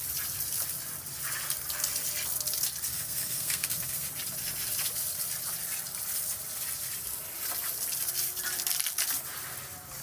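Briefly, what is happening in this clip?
Water spraying from a garden hose onto brick walls, a steady gushing hiss with splashing, wetting the new brickwork before plastering.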